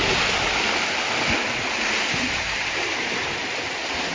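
Steady wash of moving water, with a couple of faint low knocks.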